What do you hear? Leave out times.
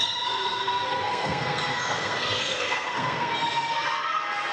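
A volleyball rally in a large, echoing sports hall.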